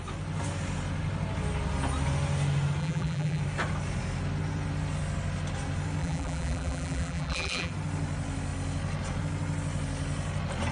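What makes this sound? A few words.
hydraulic breaker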